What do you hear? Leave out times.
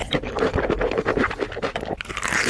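Close-miked crunching and chewing of crispy fried chicken and a fried-chicken burger: a steady crackle of breaded crust being bitten and chewed.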